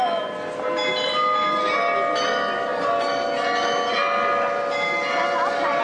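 The bells of the Marienplatz Glockenspiel in Munich's New Town Hall tower playing a tune, many ringing notes overlapping and sustaining into one another. A voice rises and falls near the start, over the murmur of onlookers.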